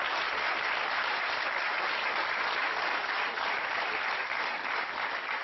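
Audience applauding: a dense, even patter of many hands clapping that thins out near the end.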